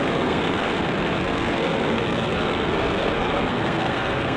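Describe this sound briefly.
Loud, overdriven rush of wind and propeller noise heard from a camera mounted on the nose of a radio-controlled FMS Cessna 182 model plane in flight.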